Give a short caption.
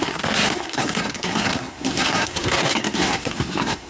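Boots on bamboo stairs and slatted bamboo flooring: a run of crackling, clattering steps and creaks.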